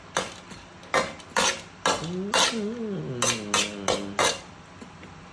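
A metal utensil clanking against a steel wok while food is stirred in it: about ten sharp knocks at an uneven pace, stopping near the end. A short wavering hum from a voice rises and falls in the middle.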